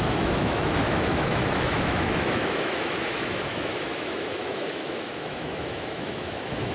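Ocean surf breaking and rushing in, a continuous roar of heavy swell; it eases through the middle and builds again near the end.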